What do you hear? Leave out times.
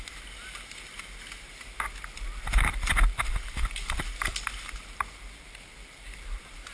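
Footsteps crunching and rustling through dry fallen leaves.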